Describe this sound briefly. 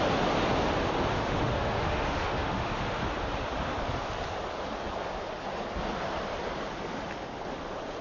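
Sea waves washing and breaking against a concrete-block breakwater, rising and falling in loudness as each wave comes in, with wind buffeting the microphone.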